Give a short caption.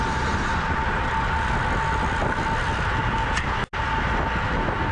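Wind rushing over a bike-mounted camera's microphone during road racing at about 25 mph, with tyre and road noise under it and a thin steady whine throughout.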